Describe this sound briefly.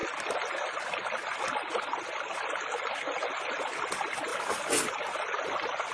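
Steady trickling, bubbling water in an aquarium.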